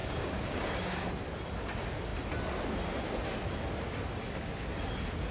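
Freight cars rolling past close by: a steady, loud rumble and clatter of steel wheels on rail.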